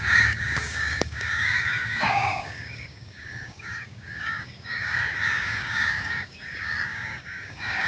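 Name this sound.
crow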